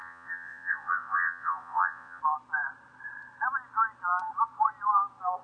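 A man's single-sideband voice received on the 40-metre amateur band through a Yaesu FTdx5000MP transceiver with its DSP width narrowed to 1.1 kHz to shut out a neighbouring station 2 kHz away: thin, tinny speech squeezed into a narrow band, still understandable, over a steady low hum.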